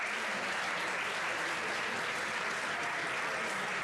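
Audience applauding steadily, a dense, even clapping that holds at the same level throughout.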